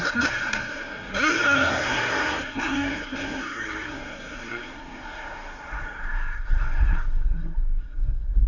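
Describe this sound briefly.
Sport quad engine running low and steady.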